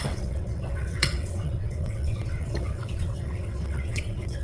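A metal spoon scooping curry off a ceramic plate, then quiet eating sounds: a few light, separate clicks over a low steady hum.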